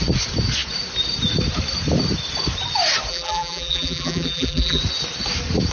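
Labrador puppies' paws scrambling over wooden deck boards: irregular low thumps and knocks, loudest near the start and again near the end, over a steady high insect buzz.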